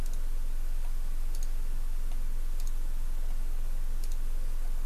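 Computer mouse button clicking, about four faint single clicks spaced a second or so apart, over a low steady hum.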